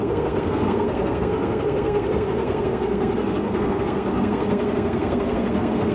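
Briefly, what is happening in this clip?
Steam locomotive working its train slowly up a steep grade, a steady dense running sound with no pauses.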